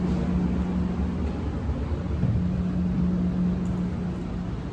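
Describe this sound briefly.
Passenger train standing at the platform with its machinery running.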